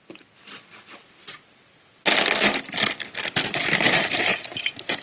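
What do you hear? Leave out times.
Snack bags crinkling and rustling as potato chips and tortilla chips are piled onto a plate.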